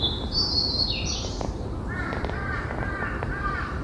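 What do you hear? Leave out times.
Songbirds singing in a spring forest.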